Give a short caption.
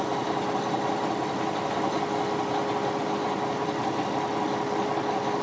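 2007 Mack CV713 winch truck's diesel engine idling steadily, with a constant whine held over the engine note.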